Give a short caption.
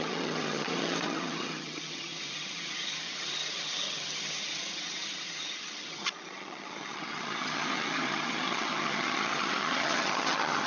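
Outdoor background with motor-vehicle noise.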